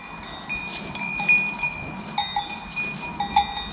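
Several cowbells on grazing cattle clanking irregularly, each bell ringing at its own pitch, so the tones overlap and come and go.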